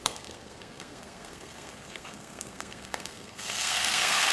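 A hot pan of sautéing vegetables, bacon and tomato paste crackles faintly. About three and a half seconds in it breaks into a loud, steady sizzling hiss as beef stock is poured into it.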